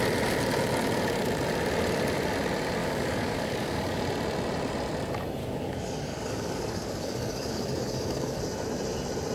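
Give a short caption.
Homemade model steam boat's 5cc four-cylinder oscillating steam engine, fed by a gas-fired boiler, running steadily under way on the water.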